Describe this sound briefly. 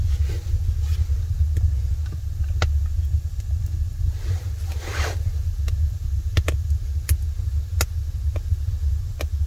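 Scattered sharp crackles from a wood fire burning in a stone fireplace, a dozen or so at uneven intervals, over a low steady rumble.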